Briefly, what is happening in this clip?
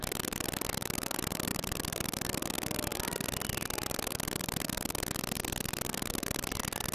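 Loud, steady hiss-like noise across the whole range with no words or distinct events in it, a badly degraded recording.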